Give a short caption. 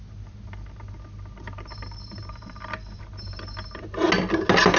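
Steel motorcycle exhaust pipes being handled on a workbench: irregular clunks, knocks and scraping as the downpipe is lifted, turned over and set down, with rubbing from the heat-wrap tape.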